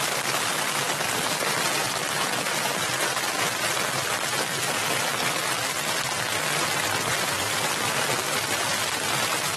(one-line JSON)
{"title": "Wollombi NSW, Australia - Rain under the tent canopy", "date": "2014-11-16 07:30:00", "latitude": "-32.94", "longitude": "151.14", "altitude": "99", "timezone": "Australia/Sydney"}